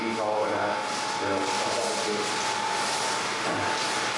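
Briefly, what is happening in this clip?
Battery-powered blower fan of an inflatable T-Rex costume running steadily, keeping the suit inflated.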